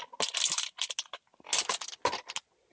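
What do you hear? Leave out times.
Foil booster-pack wrapper crinkling in the hands, in short irregular bursts of crackles.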